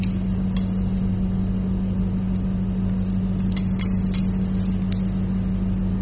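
Light metallic clicks of surgical instruments, a needle holder and forceps, during skin suturing: one about half a second in and a quick cluster of three or four near the middle. Under them a steady low hum.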